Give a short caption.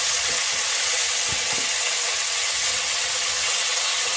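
Shallots, chillies, curry leaves and tomato sizzling steadily in sesame oil in an aluminium pot, with a couple of faint clicks.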